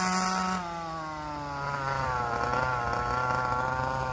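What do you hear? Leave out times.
30 cc two-stroke gas engine of a Baja 5T RC truck running at full throttle, its pitch climbing as it accelerates.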